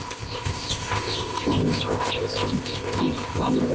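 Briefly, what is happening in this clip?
Free-range chickens clucking close by.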